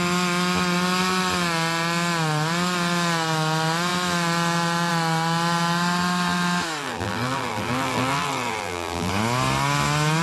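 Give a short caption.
Two-stroke chainsaw running at high revs while ripping a log lengthwise into planks.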